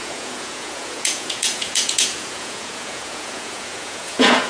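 Small metal parts of a spinning fishing reel being handled: a quick run of about five sharp little clicks in a second, then a softer scrape near the end.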